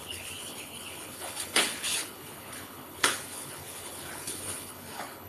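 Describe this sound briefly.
Stand-fan parts being unpacked and handled: plastic packaging crinkling, with a few sharp clacks of plastic and metal parts knocking together.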